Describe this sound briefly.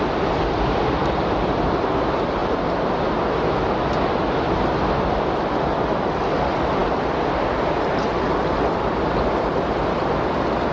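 Windstorm sound: a steady rush of wind, even in level with no gusts rising or falling.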